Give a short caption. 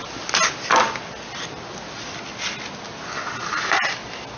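Irregular knocks and taps of pine furring strips being handled and set in place on cardboard while a wooden frame is assembled.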